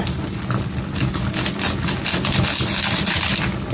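An instant-noodle seasoning sachet crinkling over and over as it is squeezed and shaken empty into the pot, from about a second in until near the end.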